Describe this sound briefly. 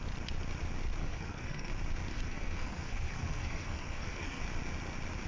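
Mountain bike riding on a dirt trail: wind buffeting the microphone in a steady low rumble over the rolling noise of tyres on dirt.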